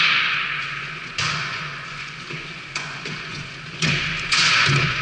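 A volleyball being hit back and forth during a rally, about five sharp smacks that echo in a large sports hall, the first the loudest. A steady low hum runs underneath.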